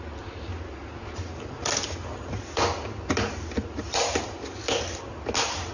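Plastic lid of an ice cream tub snapping shut as a hand presses it down around the rim: a series of about eight sharp clicks, a little under one a second, starting about one and a half seconds in.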